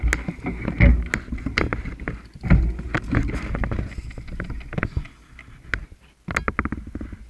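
Mountain bikes being pushed and lifted up a rocky step on foot: irregular clicks, knocks and scuffs of the bikes and of shoes on rock and dry leaves, with short quiet gaps between them.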